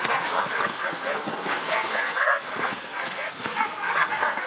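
A chorus of many sled dogs barking and yipping at once, continuous and overlapping. These are the resting dogs in the kennels getting excited as a team comes back in, because they know it will be their turn to run.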